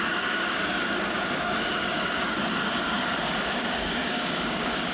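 Robot vacuum cleaner running across a hard terrazzo floor: a steady motor whir with a faint high-pitched whine.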